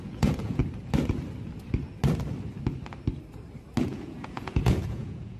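Aerial firework shells bursting in a steady barrage, a sharp bang about once a second, each fading out in a low rumble.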